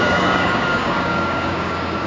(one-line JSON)
{"title": "桃米巷, 桃米里, Puli Township - Birds singing", "date": "2015-09-03 07:02:00", "description": "Birds singing, Traffic Sound\nZoom H2n MS+XY", "latitude": "23.94", "longitude": "120.93", "altitude": "466", "timezone": "Asia/Taipei"}